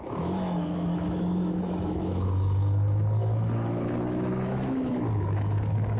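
Bajaj Pulsar single-cylinder motorcycle engine running under way, its steady note shifting in pitch about two and a half seconds in and again about five seconds in, over wind and road noise.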